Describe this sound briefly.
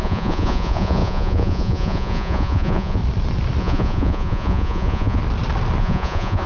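Steady roar of whitewater rushing through a river rapid, with wind buffeting the microphone.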